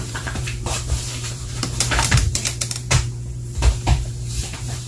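Plastic tarp crinkling and rustling under the paws and bodies of two dogs play-wrestling, in irregular clicks and scuffs, over a steady low hum.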